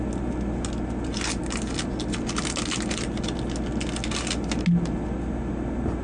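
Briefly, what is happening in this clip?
Foil wrapper of a Magic: The Gathering booster pack being crinkled and torn open.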